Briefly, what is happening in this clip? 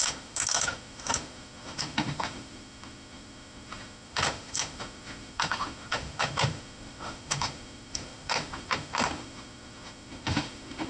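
Scattered light clicks and taps of a small screwdriver working the screws of a laptop's CPU heatsink, with small metal parts being handled. The clicks come at irregular intervals.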